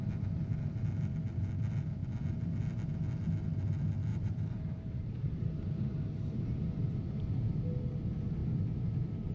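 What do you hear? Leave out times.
Steady cabin noise of a jet airliner climbing after takeoff: a deep, even rumble of engines and airflow.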